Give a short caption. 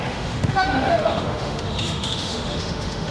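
Football players' shouts and calls on an outdoor hard-court pitch, with scattered thuds of the ball being kicked and bouncing on the hard surface.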